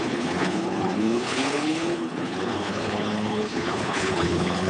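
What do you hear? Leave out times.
Several small-car engines revving at once, their pitches rising and falling as the cars accelerate through the mud.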